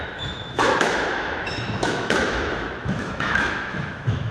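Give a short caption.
Squash rallies: the ball repeatedly struck by rackets and smacking off the walls and floor, each hit ringing in the court's echo.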